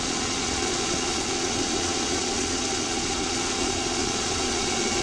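Small CNC lathe running steadily with a Delrin part spinning in the chuck: an even hum with several steady whining tones and a hiss from the spindle drive and motor.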